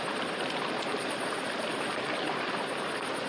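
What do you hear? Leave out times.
Steady rushing background noise, like running water.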